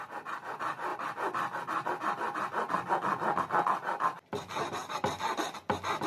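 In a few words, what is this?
wood sanding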